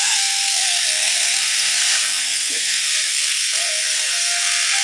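Shredded cabbage and potato pieces sizzling in hot oil and masala in a steel kadhai while a spatula stirs them, with a couple of spatula scrapes against the pan. A faint looping background tune plays over it.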